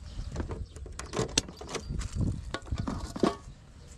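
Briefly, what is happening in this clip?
Clicks, knocks and rustling from handling a motorbike's lifted seat and under-seat storage compartment, with several sharp knocks.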